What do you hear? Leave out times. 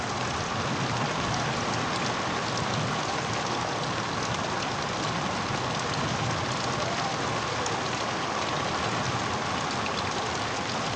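Heavy rain falling steadily, a continuous even hiss of downpour on ground and puddles.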